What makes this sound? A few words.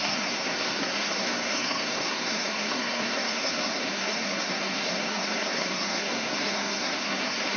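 machine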